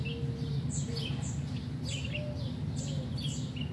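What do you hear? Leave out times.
Small birds chirping, many short high calls in quick succession, over a steady low rumble.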